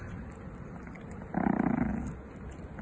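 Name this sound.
dog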